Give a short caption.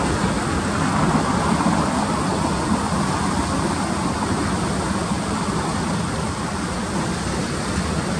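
Latorytsia river water rushing over shallow rapids: a steady rushing noise.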